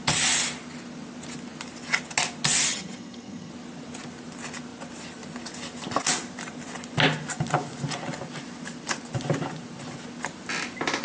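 Tarot cards shuffled by hand: short papery riffles and slides with scattered taps and clicks, the longest hissy bursts about a second and two and a half seconds in, and sharp snaps near the middle. Near the end, cards are set down on a wooden table.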